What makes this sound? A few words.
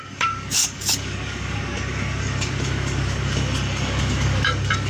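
tyre bar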